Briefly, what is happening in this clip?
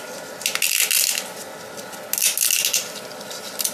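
Cured resin support structures being snapped and crackled off a resin 3D print by hand.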